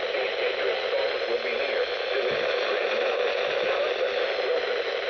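Reecom weather alert radio's speaker playing a weak NOAA Weather Radio broadcast: a steady hiss of static, with a voice reading the warning barely audible underneath it.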